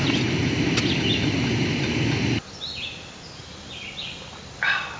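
Woodland ambience with small birds chirping now and then. A steady noise under it stops abruptly about two and a half seconds in, leaving the quieter birdsong, with a short rustle near the end.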